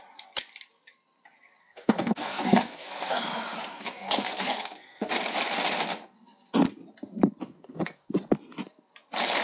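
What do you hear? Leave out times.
Cardboard box flaps being opened and crumpled packing paper rustling and crinkling in several loud stretches as it is handled and pulled out of the box. A few sharp knocks and clicks come in between.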